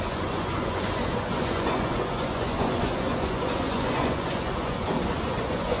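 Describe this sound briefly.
Automatic bottle filling line running: a steady mechanical rattle from the rotary bottle turntable and conveyor, with a thin high tone throughout.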